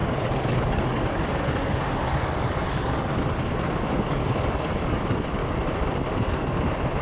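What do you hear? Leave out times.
Steady wind rush and road rumble on a camera mounted on a moving motorcycle, with the bike's engine running underneath.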